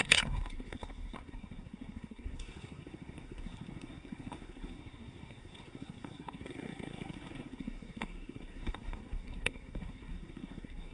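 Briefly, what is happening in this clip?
Four-stroke single-cylinder dirt bike engine ridden on a rocky trail under changing throttle, with stones and chassis clattering.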